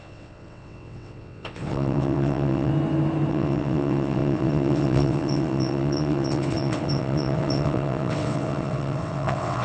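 Office photocopier making a copy: it starts with a click about one and a half seconds in, then runs with a steady mechanical hum and whir, with a row of about eight quick high ticks midway, and winds down near the end.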